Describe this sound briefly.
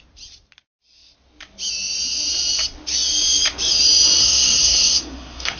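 Small electric drive motors of a 3D-printed four-track robot whining in stop-start stretches as it is driven, mixed with sharp clicks and knocks of its plastic tracks on tiled stair steps.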